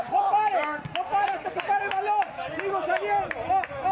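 Voices shouting and calling across a soccer field, overlapping and not clearly worded, with several short sharp knocks among them.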